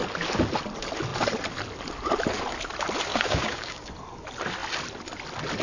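Irregular splashing as a hooked bluefish thrashes at the water's surface beside a boat, over a steady wash of water noise.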